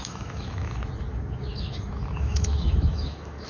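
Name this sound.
bird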